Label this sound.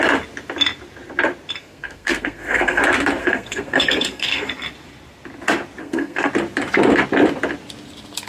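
garage door opener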